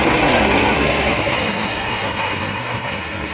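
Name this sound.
vehicle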